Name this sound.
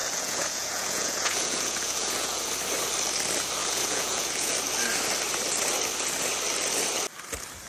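toboggan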